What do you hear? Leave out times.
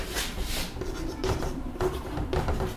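Chalk writing on a chalkboard: a run of irregular scratching strokes with short pauses between words.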